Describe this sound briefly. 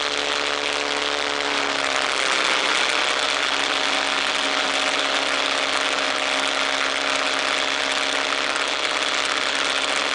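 Boeing-Stearman Model 75 biplane's radial engine droning steadily in flight, under a heavy rush of airflow over the wing-mounted microphone.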